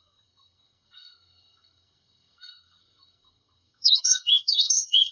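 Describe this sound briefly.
Cinereous tit (gelatik batu) singing: three loud bursts of rapidly repeated two-note phrases.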